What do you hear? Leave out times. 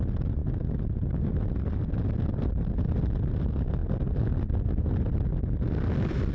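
Steady loud rumble of a jump plane's engine and wind rushing past its open door, buffeting the microphone.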